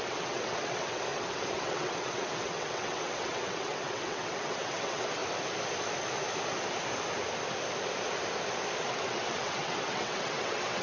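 River rapids rushing over rocks: a steady, even wash of fast-flowing water.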